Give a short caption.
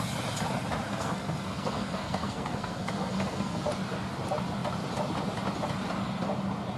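Steam locomotive hauling a passenger train past.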